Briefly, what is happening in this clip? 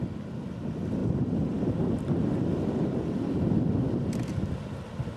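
Wind buffeting the microphone.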